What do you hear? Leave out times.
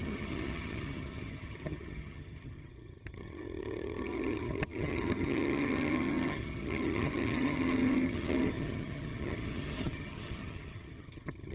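Dirt bike engine being ridden hard, its revs rising and falling continuously, heard from a camera mounted on the bike.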